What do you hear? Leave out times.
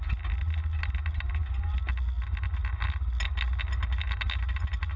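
Golf cart driving, heard from a camera mounted on the cart: a loud, steady low rumble with constant rattling and clicking from the cart as it rolls over the pavement.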